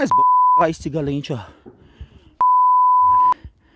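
Broadcast censor bleep, a steady high beep sounding twice over a man's speech: a short one about a third of a second in, and a longer one of about a second near the end, with the voice cut out beneath each.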